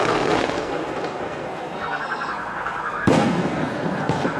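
Fireworks: a dense hissing spray from ground-level fountain effects, then a loud sharp shell burst a little past three seconds in and a smaller one about a second later. A rapidly pulsing beep sounds twice, once shortly before the big burst and once near the end.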